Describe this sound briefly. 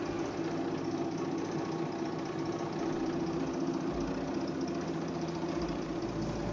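Oliver bread slicer running, its reciprocating blades making a steady, rapid mechanical rattle as loaves are sliced.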